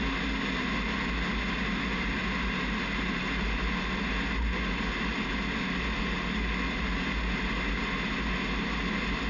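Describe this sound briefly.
Steady engine and airflow noise heard from aboard a low-flying aircraft: a constant deep rumble with fixed humming tones above it.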